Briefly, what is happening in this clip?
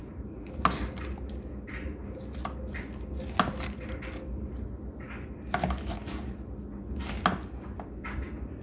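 A metal spoon tossing a dressed lettuce salad in a bowl: soft rustling and squishing.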